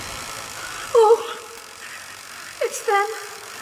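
A woman's short, wavering moans or whimpers over a steady background hiss. The loudest comes about a second in, and two more follow near the end.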